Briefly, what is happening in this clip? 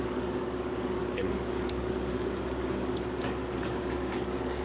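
Steady mechanical hum with one constant tone, like a fan or air-conditioning unit, with a few faint ticks.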